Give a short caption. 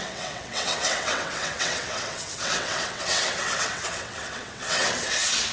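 A young man crying quietly.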